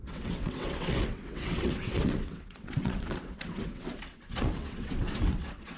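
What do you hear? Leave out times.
Cardboard and paper packaging being torn and crumpled off a woven rattan basket: an irregular run of rustling, ripping bursts. The rattan frame knocks and creaks as it is handled.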